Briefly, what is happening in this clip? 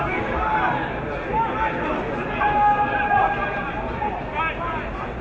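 Indistinct shouts and talk from players on the pitch and spectators at the ground.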